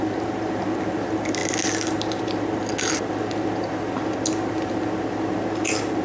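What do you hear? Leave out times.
Someone eating fried seaweed rolls.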